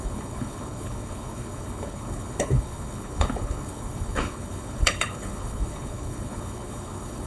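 A metal fork clicking and scraping against a plate, cutting into tamales: about five light clicks in the middle of the stretch over faint room noise.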